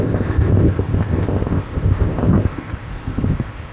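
Wind buffeting the microphone outdoors, an irregular low rumble that rises and falls in gusts, with one stronger gust about two and a half seconds in.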